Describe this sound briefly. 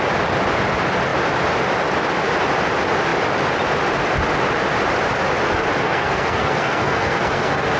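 A mountain river rushing steadily, a constant even wash of water noise, with a few brief low buffets of wind on the microphone.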